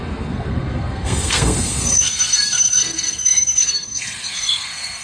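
Vintage passenger carriages rolling slowly along the track. A low rumble gives way about one and a half seconds in to a high, steady wheel squeal that lasts about two seconds, then the sound eases.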